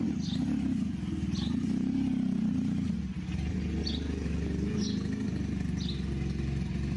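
Sport motorcycle engine idling, a steady low rumble that swells and eases slightly in the first few seconds.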